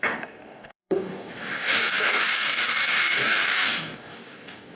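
Stage curtains being drawn closed, their runners sliding along the rail with a loud, even hiss. One pull starts about two seconds in and lasts about two seconds; another starts right at the end.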